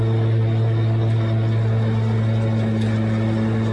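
Exmark Lazer Z zero-turn mower's engine running at a steady, even pitch while it cuts grass.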